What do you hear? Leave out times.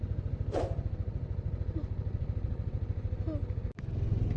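A small engine running with a steady, rapid low pulse.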